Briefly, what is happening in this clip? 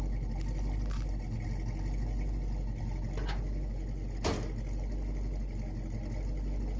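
383ci V8 of a 1986 Chevrolet C-10 idling with a steady low rumble at the dual exhaust.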